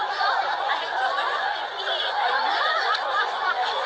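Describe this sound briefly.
Several people laughing and chattering at once, their voices overlapping.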